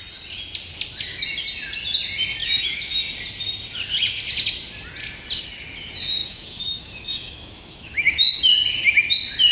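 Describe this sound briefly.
Many small birds chirping and singing at once in a dense, continuous chorus of quick overlapping high chirps and trills.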